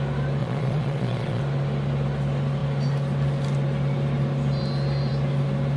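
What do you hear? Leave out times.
A steady low machine hum made of a few fixed tones, the kind an appliance motor or fan gives.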